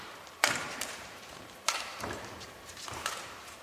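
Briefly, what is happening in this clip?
Badminton rackets striking a shuttlecock in a rally.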